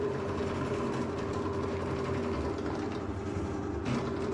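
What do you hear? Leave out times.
Electric drain-cleaning spiral machine running steadily, turning the cleaning spiral in the drain pipe: a constant motor hum with a few brief knocks.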